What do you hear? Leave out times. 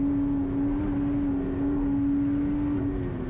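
Lotus Exige 350 Sport's supercharged 3.5-litre V6 at full throttle, heard from inside the cabin. Its pitch climbs and drops back repeatedly as it accelerates and is shifted through the gears.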